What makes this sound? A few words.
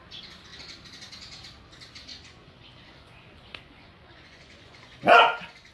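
dog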